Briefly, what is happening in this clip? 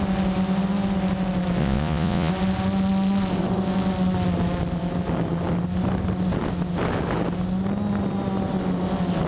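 Blade QX3 quadcopter's electric motors and propellers running in flight, heard from the GoPro mounted on it: a loud, steady hum with higher whines above it, all shifting a little up and down in pitch as the motors speed up and slow down.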